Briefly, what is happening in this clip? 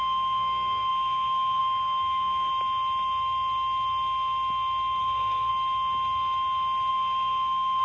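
NOAA Weather Radio warning alarm tone (the 1050 Hz tone) from a Midland weather radio's speaker.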